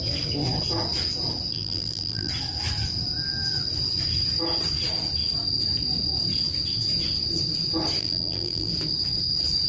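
Insects droning steadily at one unchanging high pitch, with scattered soft clicks and rustles.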